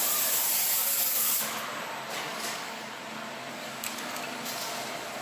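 Belt conveyors of an automatic coffee-bag unloading line running with a steady hum, under a loud hiss that falls away about one and a half seconds in, while a 60 kg jute coffee bag rides along the belt; a few faint clicks follow.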